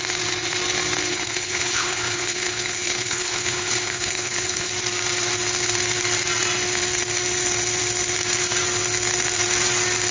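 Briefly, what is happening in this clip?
Flux-cored arc welding of a pipe-to-plate fillet joint.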